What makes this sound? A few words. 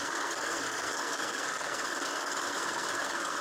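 tractor engine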